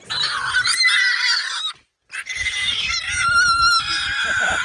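A black piglet screaming as it is caught and picked up. It gives two long, shrill squeals with a short break about two seconds in. The pig is not used to being picked up.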